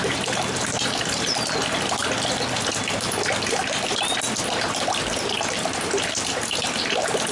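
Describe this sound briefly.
Steady rain: a dense patter of raindrops, with a soft low hum that swells and fades a few times underneath.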